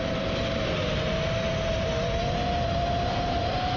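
Armattan Rooster 5-inch FPV quadcopter's brushless motors whining at a steady pitch in fast forward flight, wavering slightly, over wind rush on the onboard GoPro microphone.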